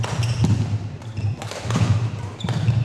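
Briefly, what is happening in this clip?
Badminton rally: repeated sharp racket strikes on the shuttlecock, short squeaks of shoes on the court floor, and thudding footsteps.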